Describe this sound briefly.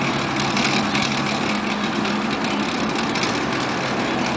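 FV432 armoured personnel carrier's engine running under way, its note stepping up and down as the revs change.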